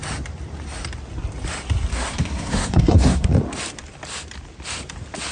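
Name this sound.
spray bottle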